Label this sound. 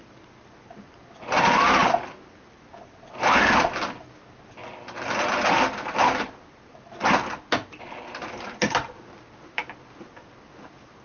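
sewing machine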